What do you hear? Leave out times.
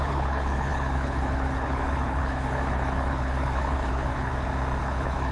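Motorcycle engine running steadily while riding a dusty dirt road, heard from on the bike, with a constant rush of wind and road noise over it.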